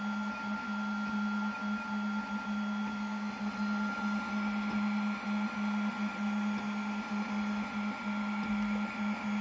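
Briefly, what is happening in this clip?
Snapmaker 2.0 A150 laser cutter running a cut in plywood: the machine's motors drive the laser head with a steady hum that drops out briefly many times as the head changes direction, over a thin steady high whine.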